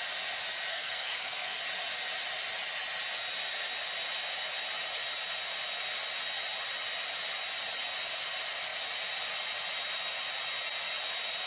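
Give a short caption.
Hand-held hair dryer running steadily: a constant rush of blowing air with a thin, steady high whine in it.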